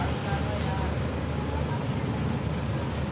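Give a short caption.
Nissan Diesel truck's diesel engine idling steadily, a low even hum.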